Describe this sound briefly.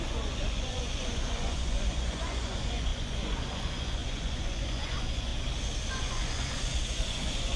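Outdoor walkway ambience: indistinct chatter of people walking along, over a steady low rumble.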